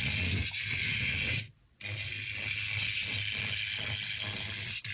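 Radio Shack ZipZap SE micro RC car's tiny electric motor and gear train whirring as it drives across a rubber mat. The sound cuts out briefly a little under two seconds in, then carries on steadily.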